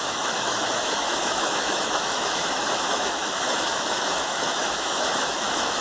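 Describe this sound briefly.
Fast, shallow stream rushing and splashing over rocks, a steady unbroken noise of white water.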